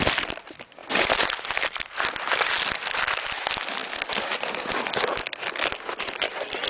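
Loud, close rustling and crinkling as something is handled right against the microphone.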